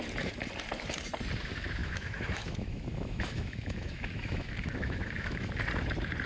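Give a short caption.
Rockrider mountain bike riding down a dirt trail: wind rushing over the action camera's microphone and tyres rolling on dirt and gravel, with frequent knocks and rattles from the bike over bumps.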